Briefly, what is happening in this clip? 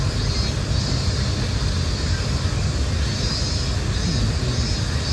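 Steady outdoor background noise: a continuous hiss over a low rumble, with no distinct event standing out.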